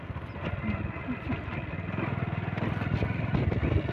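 Small two-wheeler's engine running while riding along at low speed, with a few light knocks about three seconds in.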